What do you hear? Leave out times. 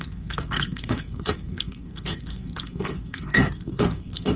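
Domestic cat eating wet paté cat food from a ceramic bowl: wet chewing and licking with many irregular sharp clicks and clinks against the bowl.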